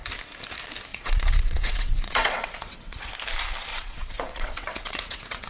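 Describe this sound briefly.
Brown kraft-paper wrapping crinkling and tearing in irregular rustles as a small packet is unwrapped by hand.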